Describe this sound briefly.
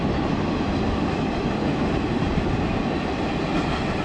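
Freight locomotive's air horn sounding the grade-crossing signal.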